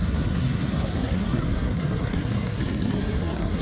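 ATV engine running steadily, a dense low rumble that keeps an even level throughout.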